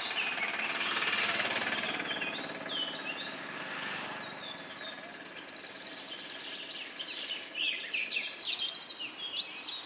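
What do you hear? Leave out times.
A chorus of many songbirds singing and chirping, with quick trills and high whistles overlapping and swelling and fading in waves.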